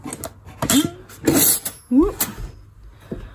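A wooden canteen-of-cutlery case being handled and opened: a few sharp clicks and knocks from its catches and lid, the loudest about one and a half seconds in.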